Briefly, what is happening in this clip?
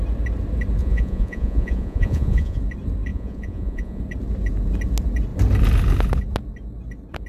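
Steady low road rumble heard inside a car's cabin as it drives along a concrete elevated toll road, made up of tyre and engine noise. A faint rapid ticking sits over it, with a few sharp knocks.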